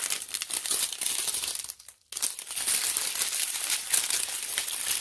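Small plastic bags of diamond-painting drills crinkling and rustling as they are handled, with a brief pause about one and a half seconds in.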